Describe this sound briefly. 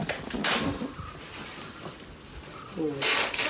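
A cardboard product box being handled: scattered knocks and rustles.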